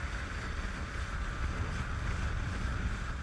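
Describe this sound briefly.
Small boat's motor running under way, with wind and water noise on the microphone.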